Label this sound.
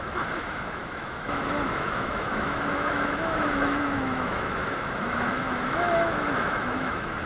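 river rapids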